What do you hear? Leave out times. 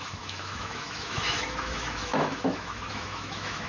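A ceramic plate being set down on a table.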